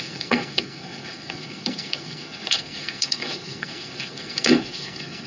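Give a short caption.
Light metallic clicks and taps from a wrench and gloved hands at the crankshaft pulley bolt while the crankshaft is turned by hand.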